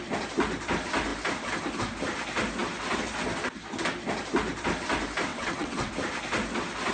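Bath water churning and splashing in a foamy jetted tub while a German Shepherd wades and snaps at the bubbles: a loud, dense rush of water with many small irregular splashes.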